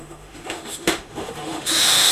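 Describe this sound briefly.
Latex balloon being blown up by mouth.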